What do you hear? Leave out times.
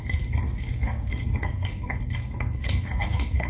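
Dye stock being stirred in a glass jar, the stirrer making a steady run of quick clinks against the glass as urea beads dissolve in the liquid.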